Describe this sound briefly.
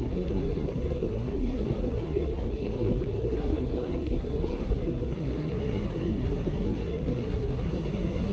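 Honda Shadow VT750's V-twin engine running under way on a ride, its note shifting a few times as the speed changes, under heavy wind rush on the microphone.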